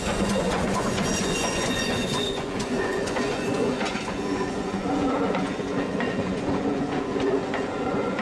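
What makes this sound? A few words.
steam train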